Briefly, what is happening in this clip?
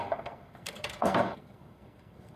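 Tin snips cutting thin white aluminum fascia sheet: a quick run of short clicking snips as the jaws close along the cut line.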